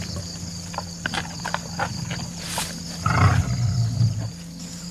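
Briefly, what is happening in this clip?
Lionesses growling over a freshly killed zebra. The growls are low and rough.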